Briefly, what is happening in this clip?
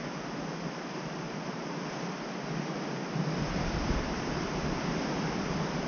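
Ocean surf washing onto a rocky beach, a steady rush.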